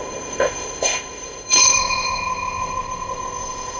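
A small bell struck once, a little under two seconds in, its clear ring fading slowly over the following seconds: the bell that marks the start of Mass as the priest comes to the altar. A few soft knocks come before it.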